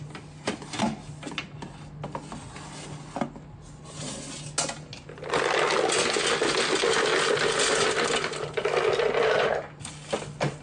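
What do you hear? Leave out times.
Raw hazelnuts poured from a jar onto metal air-fryer oven trays.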